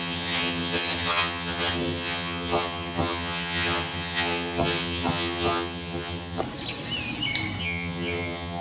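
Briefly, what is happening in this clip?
Rice and scrambled egg frying in a non-stick frying pan, sizzling softly while a wooden spoon stirs and knocks against the pan.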